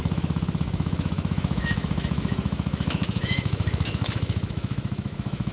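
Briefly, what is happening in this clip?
1968 Wheel Horse lawn tractor's engine running steadily as the tractor mows grass.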